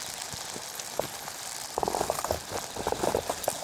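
Eggs and bacon sizzling faintly in a frying pan as the pan is handled with a clip-on gripper, with a sharp metal click about a second in and a run of clinks and knocks from about two seconds in as the pan is moved off the stove and set down.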